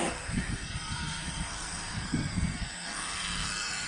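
Enchen Hummingbird cordless hair clipper running with a steady buzz. Right at the start a short, loud puff of air is blown across the clipper blade.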